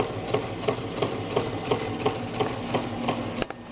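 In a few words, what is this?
Stirling engine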